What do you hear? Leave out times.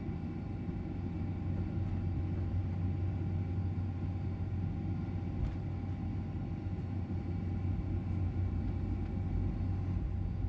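Steady cabin noise inside a Boeing 747-400 taxiing after landing: a low rumble from the engines at idle and the rolling aircraft, with a few faint steady whining tones above it.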